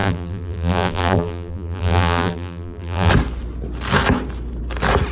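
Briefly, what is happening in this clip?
Large knife chopping shredded cabbage on a cutting board.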